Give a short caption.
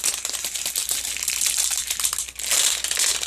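Crinkly plastic wrapping being peeled and torn off a Miniverse Make It Mini Food surprise ball. It comes in bursts of crinkling with a quieter pause early on and a few sharp clicks among them.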